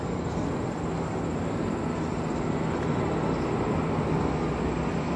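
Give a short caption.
Airbus A380's four jet engines on final approach, a steady rumble that grows gradually louder as the airliner nears.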